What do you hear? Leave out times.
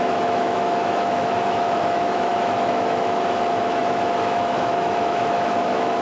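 Screw pumps in a paper-mill coating kitchen running steadily: a constant machine drone with a steady mid-pitched whine.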